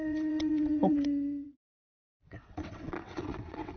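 A voice holding one long, steady sung note that cuts off abruptly, followed by a moment of dead silence. Then faint rustling and light taps of toys being handled.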